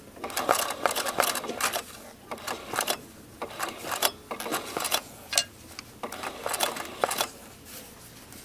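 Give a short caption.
Domestic sewing machine stitching free-motion, couching silk ribbon onto hooped fabric.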